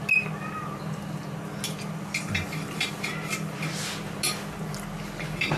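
Fork clinking and tapping against a plate during eating: a scattered series of short clinks, the loudest about half a second in.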